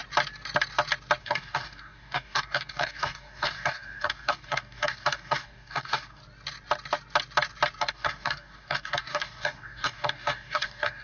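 Blue tit pecking at the inside wall of its nest box: rapid sharp taps at about five a second, in runs of a few seconds with short pauses between, over a steady low hum.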